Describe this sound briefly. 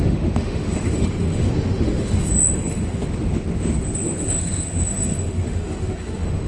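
Car cabin noise while driving on a rough dirt road: a steady low rumble of engine and tyres, with a few faint knocks.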